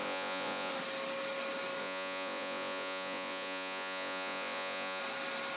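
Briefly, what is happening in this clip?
VonHaus 1200W cyclonic bagless cylinder vacuum cleaner running steadily: an even rush of airflow with a steady motor whine.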